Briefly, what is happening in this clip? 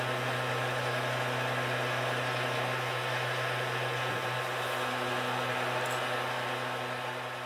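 Orion 4.5 Digit benchtop milling machine running steadily, its spindle turning a cutter into a clamped metal plate, with a constant motor hum and whine.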